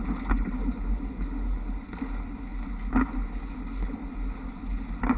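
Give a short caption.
Wind rumble on the microphone and running noise of a Škoda 21Tr trolleybus heard from its roof, with occasional sharp clicks.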